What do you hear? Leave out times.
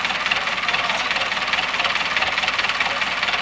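Tractor's diesel engine running steadily with a fast, even knock while hauling a houseboat up the shore on a cable.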